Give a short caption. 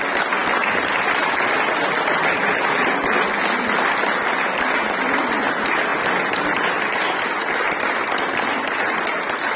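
Audience applauding.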